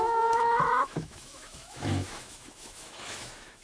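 Pig at its pen board giving one long, rising whine that breaks off about a second in, followed by a single low grunt.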